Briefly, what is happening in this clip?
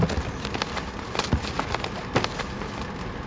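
A fabric laptop bag being unzipped and handled, and a laptop taken out and set on a desk: scattered zipping, rustling and scraping noises with a few light knocks, over a steady low hiss.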